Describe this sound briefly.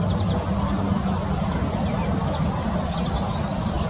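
Steady low outdoor rumble with small birds chirping and twittering in short high bursts several times.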